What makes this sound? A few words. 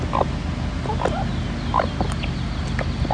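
chicken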